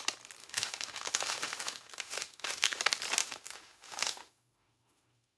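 A bag being opened and handled by hand, crinkling as a dense run of small crackles that stops about four seconds in.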